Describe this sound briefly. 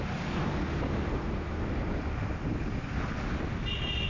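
Yamaha R6 sport motorcycle with an Akrapovic exhaust running steadily while riding in city traffic, under a constant rush of wind and road noise.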